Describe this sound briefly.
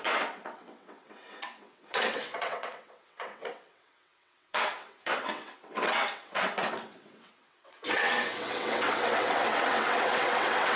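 Metal clanks and clicks as the two speed levers of a 1940 Sheldon 11-inch lathe's U-type underdrive are shifted into high gear.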